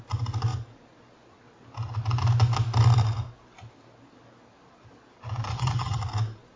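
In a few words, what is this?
wood carving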